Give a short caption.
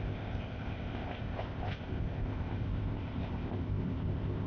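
A train, led by an EMD SD9 diesel locomotive pushing the Krauss-Maffei diesel-hydraulic 9010, rolling along: the diesel engine running steadily, with the wheels clicking over the rail joints.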